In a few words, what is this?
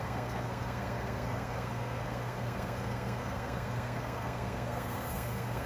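metal lathe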